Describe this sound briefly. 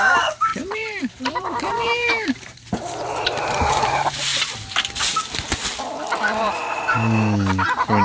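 A flock of chickens calling and clucking in a run of separate calls, with a rooster crowing among them.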